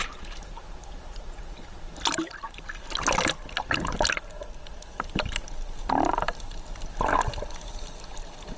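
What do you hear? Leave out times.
Seawater splashing and sloshing against the camera at the surface.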